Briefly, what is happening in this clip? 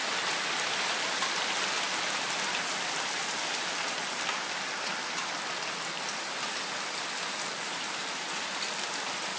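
Hail falling steadily, a dense hiss of small pellets ticking on the ground and surroundings.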